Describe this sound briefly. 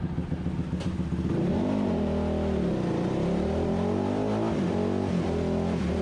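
Honda CRF450 single-cylinder four-stroke engine in a TRX450 quad, run on a roller dyno.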